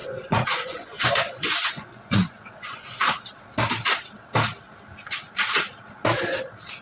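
Onions being handled at a kitchen counter: irregular sharp knocks and short papery rustles, roughly one a second.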